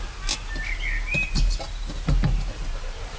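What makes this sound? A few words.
metal parts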